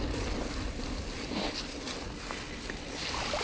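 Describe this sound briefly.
Wind rushing over the microphone and the rumble of gravel-bike tyres rolling along a track while riding.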